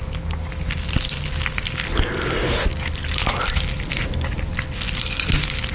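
Close-miked chewing, with scattered sharp clicks and taps as a wooden fork picks at a fried fish fillet on the plate. A cluster of clicks comes near the end.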